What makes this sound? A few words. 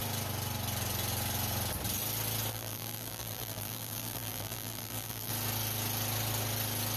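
tractor engine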